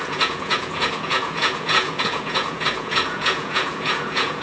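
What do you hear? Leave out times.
Pomeranian puppy chewing dry kibble.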